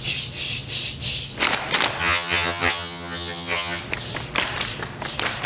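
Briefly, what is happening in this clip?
A group of people doing body percussion with their hands: many overlapping taps, pats and rubs making a dense, continuous patter.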